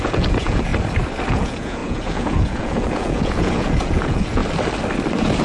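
Mountain bike riding down a dirt forest trail: wind rushing over the microphone and tyres rolling on dirt, with frequent short rattles and knocks from the bike over bumps.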